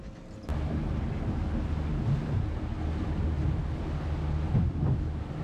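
Boat motor running with wind on the microphone and water rushing past the hull. The sound jumps suddenly louder under half a second in and then stays steady.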